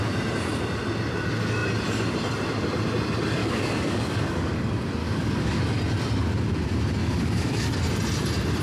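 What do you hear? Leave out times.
Double-stack intermodal freight train's well cars rolling past close by: a steady rumble of steel wheels on rail.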